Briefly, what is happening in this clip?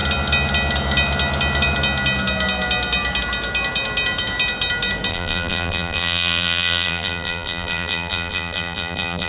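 EMD GP9 diesel locomotive, its 16-cylinder 567 two-stroke engine running as it moves a cut of tank cars.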